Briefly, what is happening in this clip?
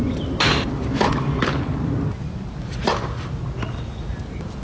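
Tennis racket striking balls on serves.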